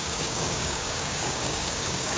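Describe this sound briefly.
DB class 012 steam locomotive venting steam with a steady hiss as it backs slowly along the track.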